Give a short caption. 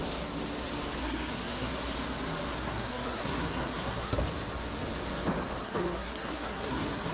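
Commercial dish-room noise.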